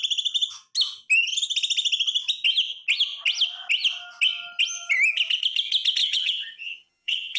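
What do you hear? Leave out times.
White-rumped shama (murai batu) singing loudly: phrase after phrase of fast repeated notes and trills, with short pauses between, ending in one long, steady whistled note.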